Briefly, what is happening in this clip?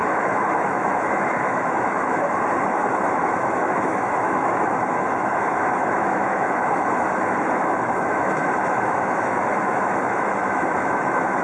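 Seibu commuter electric train running along the track, heard from inside the front cab: a steady rumble and rush of wheels on rails.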